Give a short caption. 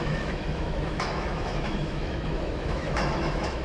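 BNSF freight train's cars rolling past: a steady rumble with irregular clicks and clanks from the wheels on the rails.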